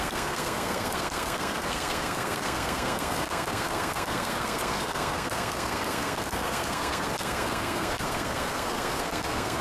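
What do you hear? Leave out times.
Steady rain falling, an even hiss with scattered sharp drop ticks.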